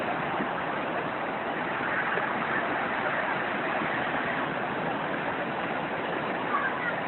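Steady rushing of a fast mountain river's whitewater over rocks, with a waterfall's falling water.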